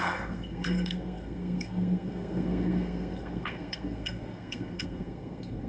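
Tableware clinking while eating: a ceramic soup spoon and chopsticks tapping against porcelain bowls and plates, about a dozen light, irregular clinks over a steady low hum.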